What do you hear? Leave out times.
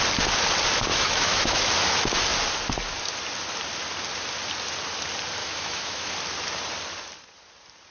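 Steady rain falling.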